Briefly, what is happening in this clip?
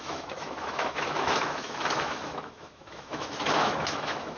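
Packaging being handled and opened: rustling and crinkling in several loud swells, with small clicks and scrapes.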